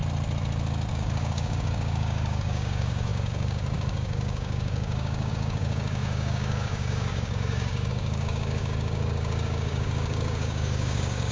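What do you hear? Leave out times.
Small engine of a modified off-road lawn tractor running under load as it crawls over logs and a dirt mound.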